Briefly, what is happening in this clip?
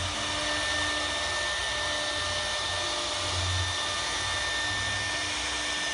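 CNC wood router spindle running at a steady high whine while its bit cuts shapes into a fibreboard sheet, over a steady rushing cutting noise.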